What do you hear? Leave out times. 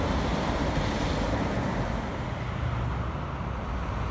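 City street traffic: a steady hum of passing cars.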